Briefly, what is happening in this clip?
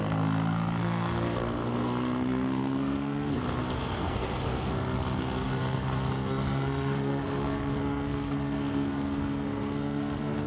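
Racing motorcycle engine under hard throttle.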